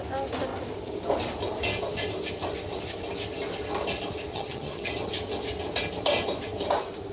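Fried rice being stir-fried in a wok, with a metal ladle clanking and scraping against the pan in irregular strikes over sizzling. A steady hum from the kitchen's exhaust hood runs underneath.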